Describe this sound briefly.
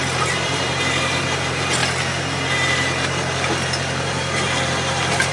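Tractor engine running steadily as it pulls a hydraulic under-row cultivator with a motorised disc gang through vineyard soil, with a few sharp clicks or knocks over the top.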